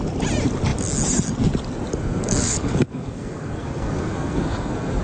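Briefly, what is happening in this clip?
Wind rumbling on the microphone over the steady rush of river water.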